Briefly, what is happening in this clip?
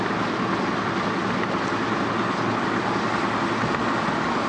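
Steady road noise heard inside a moving car's cabin at highway speed.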